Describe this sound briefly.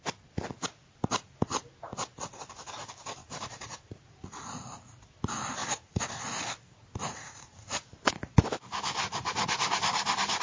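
Charcoal scratching and rubbing on drawing paper: quick repeated strokes of a charcoal pencil, with a longer stretch of continuous rubbing as the charcoal is shaded and blended.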